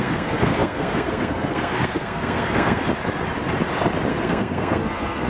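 Heavy eight-wheel dump truck driving across loose sand, its diesel engine running steadily, with wind buffeting the microphone.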